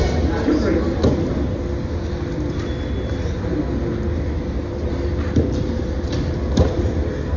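Large gymnasium with a steady low hum and faint background voices. A voice calls out briefly at the start, and there are three short sharp knocks, one early and two near the end.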